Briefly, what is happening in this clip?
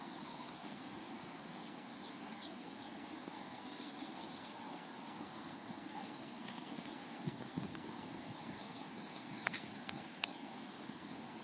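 Outdoor ambience on a phone microphone: a steady, irregular low rumble.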